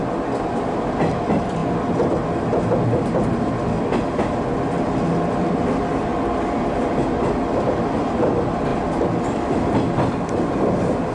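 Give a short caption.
JR 185 series electric train running at speed, heard from the driver's cab: a steady electric hum over the rumble of the wheels, with wheels clicking over rail joints.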